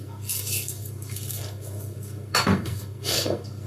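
Hand-twisted spice mill grinding seasoning onto raw fish fillets in short crunchy bursts about a second apart, with one sharper knock about two and a half seconds in.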